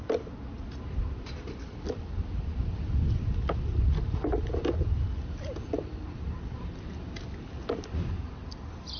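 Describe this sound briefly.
Small fossil-bearing rocks clicking and knocking against one another and the plastic tub as they are handled and brushed in muddy water, about a dozen irregular sharp taps.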